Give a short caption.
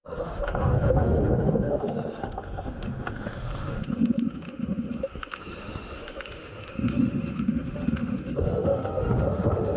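Muffled underwater bubbling and gurgling from divers breathing through SNUBA regulators, heard by a camera under the water.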